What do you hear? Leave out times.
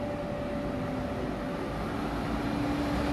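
Farm tractors' diesel engines as the tractors drive past one after another, the sound swelling as each goes by, with a car passing among them.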